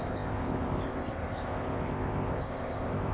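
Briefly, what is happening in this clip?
Small birds chirping and twittering in short, faint calls, scattered throughout, over a steady background hiss of outdoor ambience.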